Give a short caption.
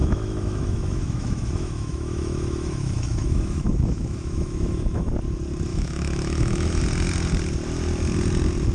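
Single-cylinder four-stroke engine of a small Honda trail motorcycle, heard close up from the bike itself as it rides over rough grass. The revs rise and fall continually as the throttle is worked, with a few brief drops in revs.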